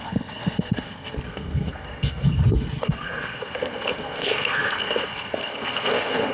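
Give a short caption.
Footsteps crunching through dry leaf litter.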